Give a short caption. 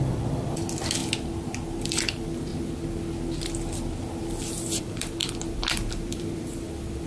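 Plastic piping bags filled with slime ingredients being handled: sparse small clicks and crinkles.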